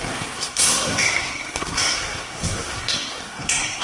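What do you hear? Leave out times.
Footsteps across a bare floor in an empty old building, with irregular knocks and bumps of the handheld camera.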